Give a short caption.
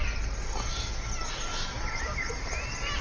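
Recorded woodland wildlife sounds played over outdoor loudspeakers: short, high chirping and whistling calls, several in quick succession. A low rumble runs underneath.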